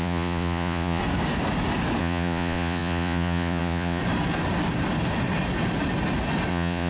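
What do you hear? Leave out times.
Freight cars of a Canadian National mixed freight train (boxcars and centerbeam flatcars) rolling past.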